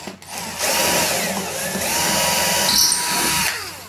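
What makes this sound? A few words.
cordless drill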